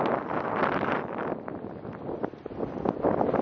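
Wind buffeting the microphone: a loud, gusting rush of noise that rises and falls, easing a little in the second half.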